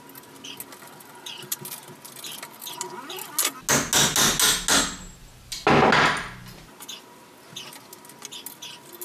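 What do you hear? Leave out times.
Hand assembly on an aluminium CNC router frame as stepper motors and timing belts are fitted.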